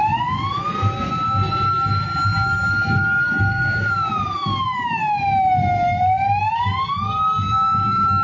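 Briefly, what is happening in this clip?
Truck-mounted siren wailing in slow cycles.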